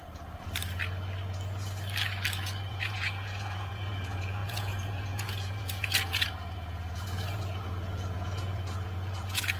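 Can-Am Outlander XMR 650 ATV's V-twin engine running at a steady low speed, with short sharp noises scattered over it. The engine note dips briefly near the start and again near the end.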